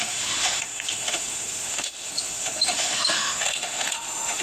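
A motorcycle being cranked and failing to start, with several sharp clicks.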